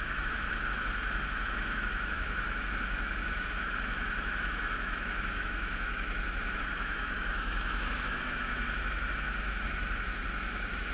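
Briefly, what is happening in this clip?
31 hp Mud Buddy mud motor running steadily at cruising speed, pushing an 18-foot jon-style duck boat upriver: an even low rumble under a steady high buzz, with no change in engine speed.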